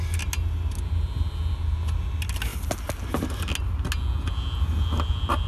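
Scattered light clicks and small rattles of hands handling wiring and tools, over a steady low rumble.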